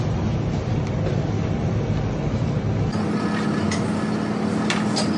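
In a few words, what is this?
cleaver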